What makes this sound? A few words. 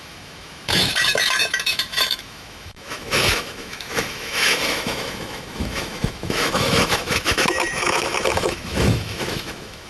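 air rifle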